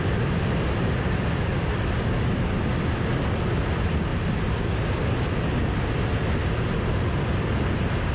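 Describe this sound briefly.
Suzuki V-Strom 1000 motorcycle cruising at a steady road speed: its V-twin engine drones under a constant rush of wind over the handlebar-mounted microphone, with no change in speed or revs.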